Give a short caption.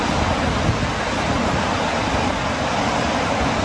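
Steady rush of Gibbon Falls cascading over rock.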